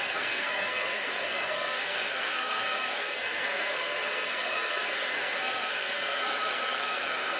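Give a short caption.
Craft heat tool (embossing heat gun) blowing steadily, a rush of hot air with a steady whine from its fan, drying a freshly water-sprayed ink panel.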